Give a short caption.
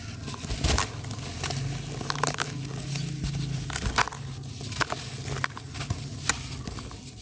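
Hands squeezing and crumbling dry, powdery clods in a plastic basin: gritty crunching and crackling as the lumps break, with powder sifting through the fingers and a few sharper cracks. A low steady hum runs underneath.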